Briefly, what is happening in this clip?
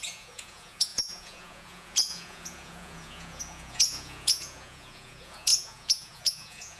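Lovebirds chirping.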